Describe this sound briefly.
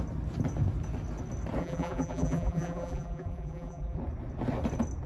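A kitten's paws patting, scrabbling and scuffing on a leather armchair as it plays with a string toy: a run of soft, irregular taps and scrapes.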